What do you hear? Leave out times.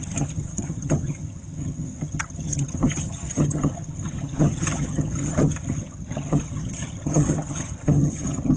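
Double-bladed paddle stroking through choppy sea water on a plastic fishing kayak.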